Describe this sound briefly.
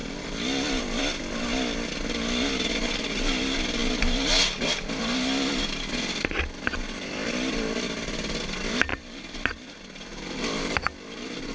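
Dirt bike engine revving up and down under load on a rough trail, its pitch rising and falling as the throttle opens and closes, easing off several times. Clatter and knocks from the bike going over rough ground sound among the engine noise.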